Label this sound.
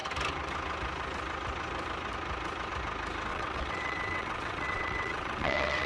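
tractor engine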